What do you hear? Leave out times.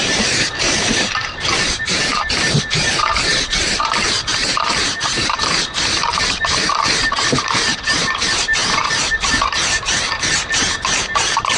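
Aerosol spray-paint can hissing in many short strokes, the spray cutting off briefly between strokes.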